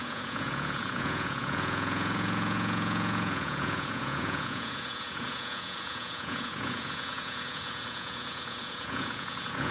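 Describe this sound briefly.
LEGO inline-four vacuum engine running on suction from a vacuum cleaner hose.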